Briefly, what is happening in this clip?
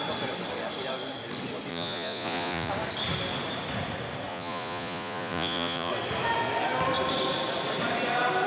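Basketball game sounds in a sports hall: a ball bouncing on the court, many short high sneaker squeaks on the floor, and players' and coaches' voices calling out.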